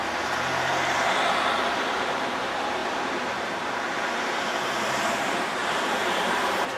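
Road traffic noise: cars passing on a city avenue, a steady rushing hum. About six and a half seconds in it cuts abruptly to a quieter background.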